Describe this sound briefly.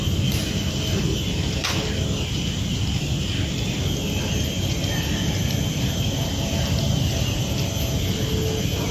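Scissors cutting a plastic drinking straw into strips.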